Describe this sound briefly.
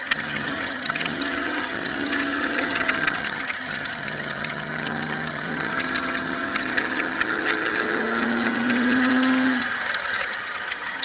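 Racing kart engine under throttle, its pitch climbing steadily as the kart accelerates.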